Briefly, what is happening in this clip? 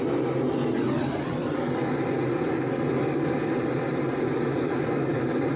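Gas torch burning steadily.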